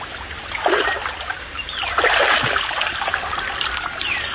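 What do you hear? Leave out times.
Water splashing from a swimmer's strokes in a river: irregular splashes and sloshes, with a few sharper ones.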